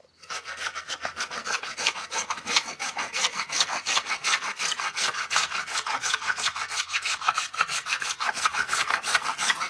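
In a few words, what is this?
hand plane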